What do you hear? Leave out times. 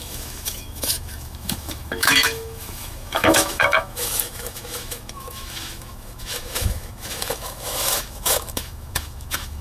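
Steel shovel scooping and dumping damp concrete mix onto the ground.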